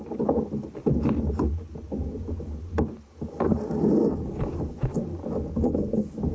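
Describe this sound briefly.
Sea water sloshing and slapping against a kayak hull, with irregular splashes, over a low rumble of wind on the microphone.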